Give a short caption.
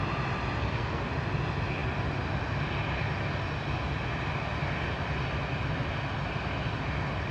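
Jet engines of an Airbus A320-family airliner at taxi power: a steady rumble with a faint high fan whine, holding level with no spool-up.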